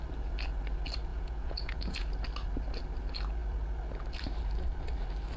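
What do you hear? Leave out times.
Biting and chewing a soft bread pastry, with many small mouth clicks and smacks scattered throughout, over a steady low hum.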